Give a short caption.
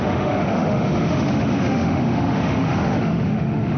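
Military jet aircraft passing overhead: a loud, steady jet-engine roar.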